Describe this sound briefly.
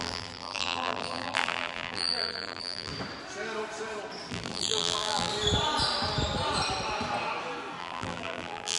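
A basketball bouncing on a hardwood gym floor as players dribble up the court during live play, with many short sharp bounces throughout. Voices of spectators and players call out under it, and the sound echoes in the gymnasium.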